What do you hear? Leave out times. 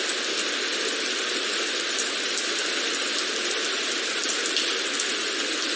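Rain ambience track: a steady hiss of rainfall with scattered small drop ticks.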